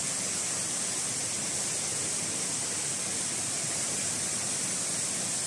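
Fast-flowing river water rushing steadily, an even unbroken roar with a strong high hiss.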